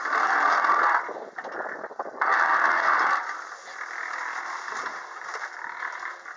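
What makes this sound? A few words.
cement mixer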